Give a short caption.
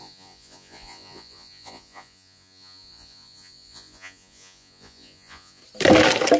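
Scattered light knocks and clatter.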